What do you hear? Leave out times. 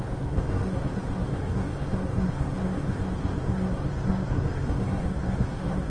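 Truck engine idling with a steady low drone that does not change.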